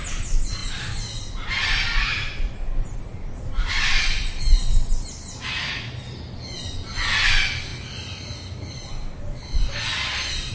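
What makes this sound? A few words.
bird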